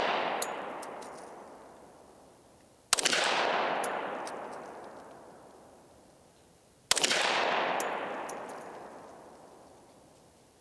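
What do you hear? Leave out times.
Glock 20 10mm pistol firing hand-loaded cast-lead rounds, slow aimed single shots.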